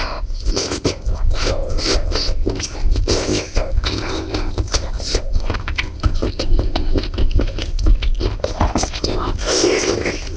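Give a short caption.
Close-miked crunchy chewing and biting: a person eating a fried chicken-leg roll and a stuffed flatbread, with many quick irregular crunches throughout.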